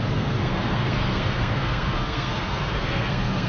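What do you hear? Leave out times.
Building demolition with explosive charges: a continuous deep rumble of collapse and debris.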